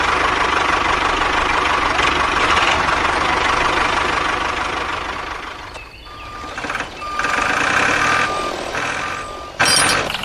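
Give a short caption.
Miniature model tractor running, a steady mechanical drone with a high whine held through it.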